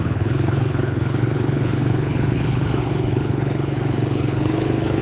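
Small motorbike engine running steadily at riding speed, heard from the rider's seat.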